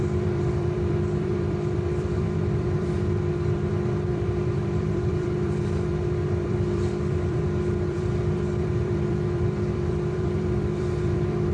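Steady machine hum holding two low tones over a low rumble, with a few faint ticks.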